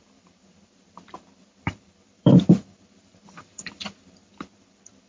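A person sipping beer and swallowing, with small lip and tongue smacks as he tastes it. A louder short mouth sound comes about two and a half seconds in.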